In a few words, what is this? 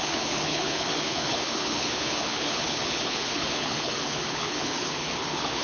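vacuum cleaner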